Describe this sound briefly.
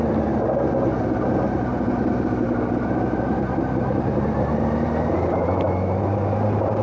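Motorcycle engine running under way, heard from the bike itself.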